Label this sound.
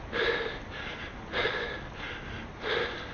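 breathing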